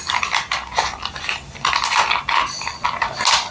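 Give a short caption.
Rubik's cube being solved by hand: rapid runs of plastic clicking and clacking as its layers are twisted.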